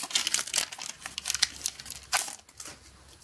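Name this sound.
card pack wrapper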